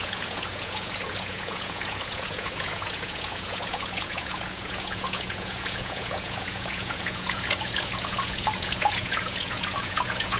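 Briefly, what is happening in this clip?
Spring water trickling and splashing steadily into a stone-walled pond, with a fountain jet dribbling into the surface in many small splashes.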